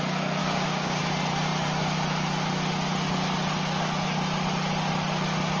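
Powerland portable generator's single-cylinder engine running steadily on natural gas, fitted with an E3 spark plug. It makes a loud, even hum with no change in speed.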